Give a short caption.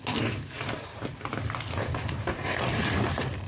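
Irregular crunching and crackling of boots shifting on wet gravel and rock rubble.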